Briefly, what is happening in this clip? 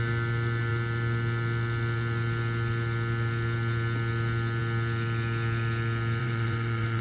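Cycplus AS2 Pro Max mini electric tyre pump inflating a motorcycle tyre.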